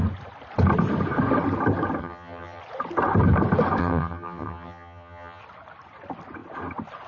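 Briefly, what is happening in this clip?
Kayak paddling on a shallow, rippling river.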